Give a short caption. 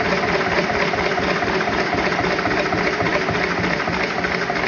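Lister-type 10 hp single-cylinder diesel engine running steadily, with an even pulsing beat.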